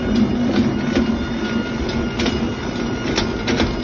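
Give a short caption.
Electric hospital bed's motor running as the bed is lowered with its corded hand control: a steady hum with regular light ticking.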